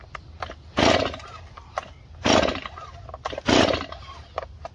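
A new STIHL MS 251 two-stroke chainsaw being pull-started: three pulls on the recoil starter cord about a second and a half apart, each a short burst as the engine turns over. It does not catch on any of them. These are cold first-start attempts with the start lever moved up one click.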